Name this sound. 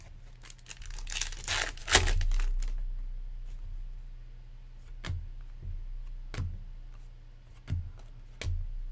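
card pack wrapper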